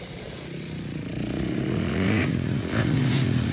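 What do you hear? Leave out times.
KTM 450 SX quad's single-cylinder four-stroke engine revving hard in bursts as it accelerates.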